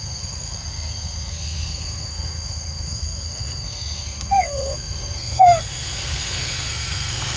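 Forest insects droning steadily in two high pitches, fading out about five and a half seconds in. Two short falling animal calls come near the middle, the second one loud.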